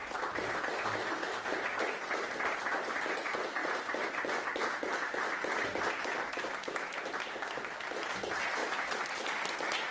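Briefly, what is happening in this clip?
Theatre audience applauding: after a short silence.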